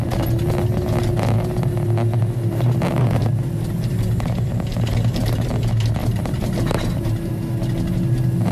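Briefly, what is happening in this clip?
Timbco feller buncher's diesel engine running steadily under hydraulic load while the felling head works logs, with a few sharp knocks scattered through.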